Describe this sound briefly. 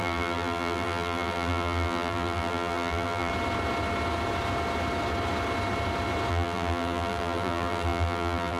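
Helicopter heard from inside the cabin in steady flight: an unchanging loud drone of engine and rotor with several steady high whining tones over it.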